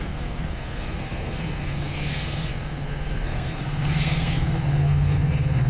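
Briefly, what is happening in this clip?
Common myna chicks giving four short, harsh calls over a steady high-pitched whine.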